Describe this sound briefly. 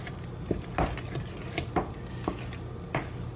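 Irregular light clicks and taps of utensils on kitchenware, with a few sharper knocks, over a steady low hum.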